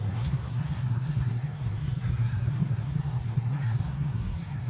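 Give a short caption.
Outdoor ambience.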